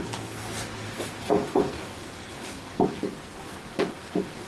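Paintbrush dabbing acrylic paint onto a stretched canvas: short soft taps, mostly in pairs, every second or so.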